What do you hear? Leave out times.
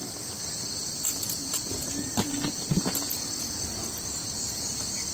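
Steady high-pitched insect chorus, with scattered brief rustles and knocks from a pole pushed through the undergrowth.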